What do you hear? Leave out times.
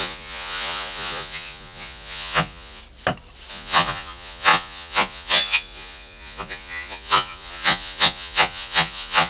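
Hatchet chopping and splitting wood on a stump chopping block: a long series of sharp chops, spaced unevenly and sometimes coming in quick runs of several strokes.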